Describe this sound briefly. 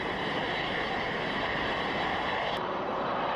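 Jet noise from a Japan Airlines Boeing 767-300ER climbing away after takeoff: a steady rush with a faint high whine that slowly rises in pitch.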